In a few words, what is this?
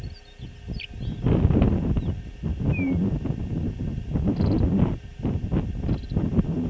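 wind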